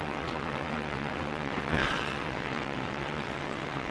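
Steady background noise with a low hum and an even hiss, like a running fan or air conditioner, with a brief soft breathy sound about two seconds in.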